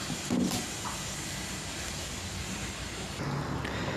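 A large pot of water at a rolling boil on a stove, giving a faint, steady hiss of bubbling, with one short, louder sound about half a second in.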